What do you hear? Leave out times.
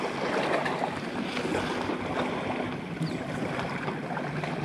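Water lapping against a kayak hull, with light wind on the microphone and a faint steady low hum underneath.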